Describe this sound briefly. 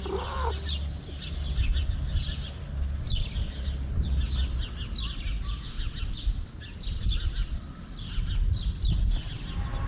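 Many small birds chirping busily and without a break, with a low rumble of handling underneath.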